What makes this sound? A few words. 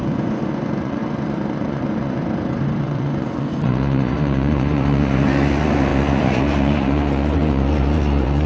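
engine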